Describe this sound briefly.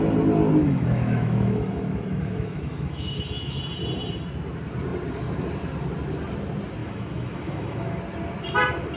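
Road traffic noise.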